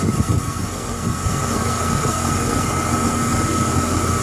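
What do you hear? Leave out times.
Outdoor air-conditioner condenser unit running: a steady rush of fan air with a hum and a high whine.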